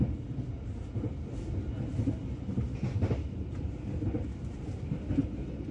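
Passenger train running at speed, heard from inside the carriage: a steady low rumble with a few short clacks from the wheels.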